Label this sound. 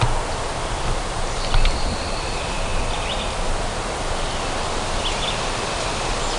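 wild turkey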